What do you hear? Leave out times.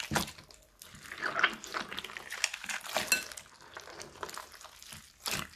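Hands squeezing and kneading a wet mass of slime packed with beads and mixed with lip gloss and water: irregular sticky squelches with crisp clicks and crackles.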